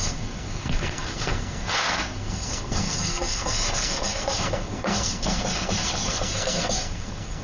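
Marker pen rubbing and squeaking across a whiteboard in many short handwriting strokes, with a few light ticks of the tip against the board.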